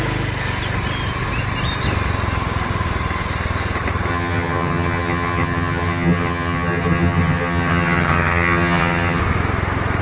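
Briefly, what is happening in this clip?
A vehicle on the move, heard from on board: a steady low engine hum with road and wind noise.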